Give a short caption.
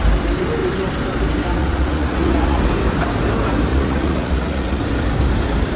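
Cars passing slowly on a town street: a steady traffic rumble.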